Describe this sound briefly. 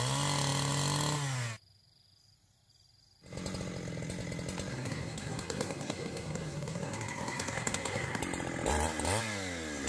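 Chainsaw engine running.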